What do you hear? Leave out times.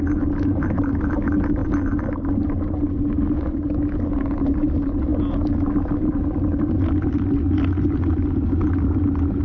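Bike ridden down a rocky dirt trail, heard from a mounted camera: a steady loud rumble with clattering and rattling as the tyres run over loose rocks.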